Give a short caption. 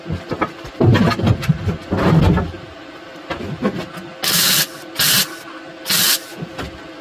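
MIG welder tacking sheet-steel repair panels into a car's floor.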